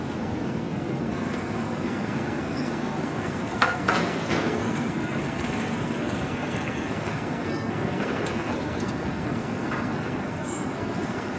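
Steady diesel engine drone from harbour vessels, with a faint steady hum under it. A few short knocks come about three and a half to four and a half seconds in, and another near the end.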